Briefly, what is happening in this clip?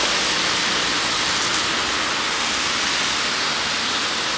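Gotha T2-62 tramcar running on its rails and passing close by.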